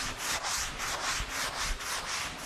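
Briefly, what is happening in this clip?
Chalk being wiped off a blackboard with a duster: rapid back-and-forth rubbing strokes.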